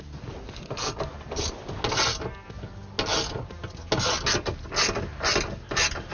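Hand ratchet with an 8mm socket clicking in repeated short bursts, about two a second, as bolts are backed out.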